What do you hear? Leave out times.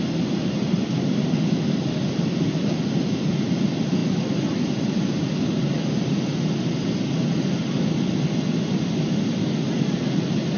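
Steady, low cabin drone of a Boeing 737-300's CFM56 turbofan engines and the airflow over the airframe, heard from a seat beside the engine during the descent to land.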